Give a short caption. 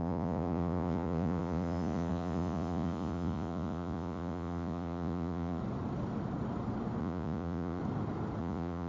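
Diesel engines of Ikarus city buses running at a bus station.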